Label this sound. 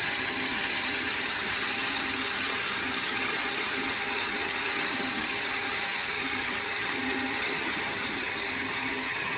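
drill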